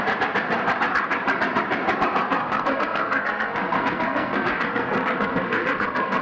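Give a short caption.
Narrow-gauge steam locomotive pulling its train, its exhaust chuffing in a quick, even beat.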